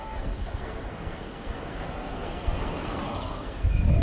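Wind buffeting the microphone outdoors as a quiet, uneven low rumble.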